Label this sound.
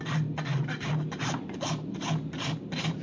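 hoof rasp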